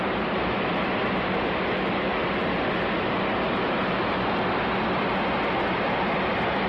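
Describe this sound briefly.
The four Pratt & Whitney R-1830 Twin Wasp radial engines and propellers of a B-24 Liberator bomber running steadily in flight, heard from inside the nose as a loud, even drone.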